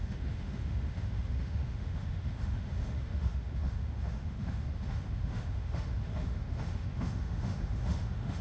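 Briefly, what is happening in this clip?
CN freight train rolling past at track speed: a steady loud rumble of wheels on rail, with a regular clickety-clack of wheels over rail joints.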